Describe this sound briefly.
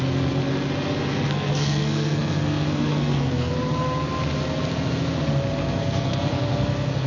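MCW Metrobus double-decker bus engine idling steadily.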